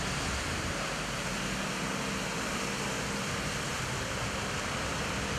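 Vehicles driving through floodwater on a road: a steady rush of churning, splashing water under a low engine hum.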